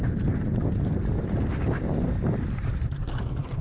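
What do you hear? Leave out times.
Mountain bike descending a dirt trail at race speed: heavy wind buffeting on the helmet or chest camera's microphone, over tyre noise on dirt and constant rattles and knocks from the bike as it hits bumps.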